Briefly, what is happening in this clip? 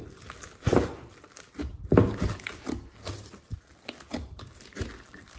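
Foamy slime loaded with glitter, sprinkles and beads being kneaded and squeezed by hand in a glass dish: an irregular, continuous run of crackling, squishing and popping sounds.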